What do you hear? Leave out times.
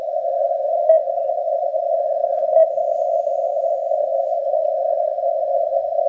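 Icom IC-7610 and IC-R9500 receivers in CW mode, giving band noise as a steady hiss squeezed into one narrow pitch band by a 200 Hz filter.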